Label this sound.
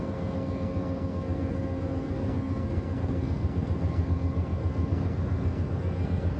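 passenger train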